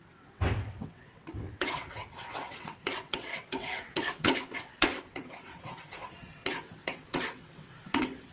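A spoon scraping and clinking against a pan as thick, bubbling tomato puree is stirred, in quick irregular knocks.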